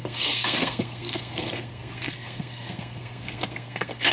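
Comic books and a cardboard shipping box being handled: a rustle of paper and cardboard about half a second in, then light scuffs and taps, over a steady low hum.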